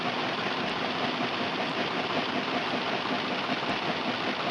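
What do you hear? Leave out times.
Automatic through-hole component insertion machine for PCB assembly running: a steady, even machine noise that holds without a break and without a clear beat.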